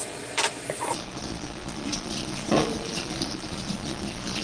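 Kitchen tap running into a steel sink from about a second in, with a single sharp knock near the middle. Before it, two short scraping strokes of a kitchen knife on a handheld sharpener.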